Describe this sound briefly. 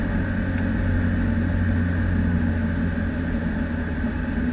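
Cessna 208B Caravan's Pratt & Whitney PT6A turboprop engine and propeller running steadily, heard inside the cockpit through the final approach and landing.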